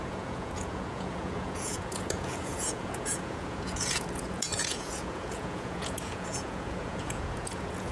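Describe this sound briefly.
Eating chow mein with a metal fork.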